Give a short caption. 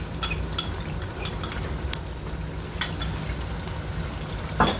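A metal spoon scraping and tapping yogurt out of a bowl into a pot of simmering curry: a string of sharp clinks and taps.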